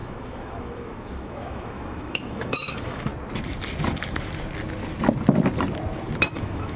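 Hands kneading raw minced meat with spices on a steel tray: wet slapping and squishing. There are sharp metallic clinks, one ringing briefly, about two and a half seconds in.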